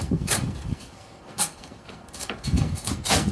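A large polystyrene and fibreglass-roving boat frame being manoeuvred through a wooden shed doorway: irregular knocks, scrapes and creaks as it bumps the door frame and floor, with a sharp click just under one and a half seconds in and a cluster of knocks near the end.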